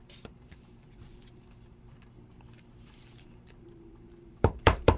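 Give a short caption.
Trading card being slid into a rigid plastic card holder: faint plastic clicks and rubbing.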